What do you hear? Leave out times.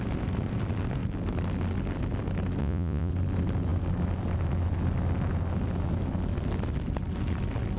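DJI F450 quadcopter's motors and propellers hovering, a steady hum of several even tones.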